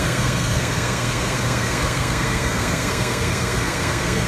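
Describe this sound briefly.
Oil burner running.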